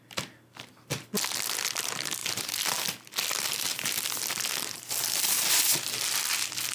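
Clear plastic wrap crinkling and tearing as it is peeled off a new book by hand: a few scattered crackles, then, about a second in, a steady run of crinkling and ripping that stops just before the end.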